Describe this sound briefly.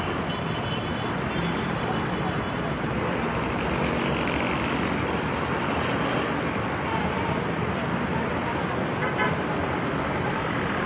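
Steady city road traffic noise, growing slightly louder, with a few brief faint voices in the background.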